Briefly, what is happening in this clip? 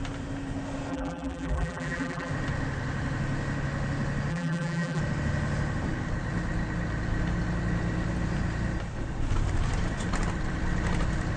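Inside a 1997 Scania CN113CLL bus on the move: the Scania DSC 11.71 six-cylinder diesel drones under road noise.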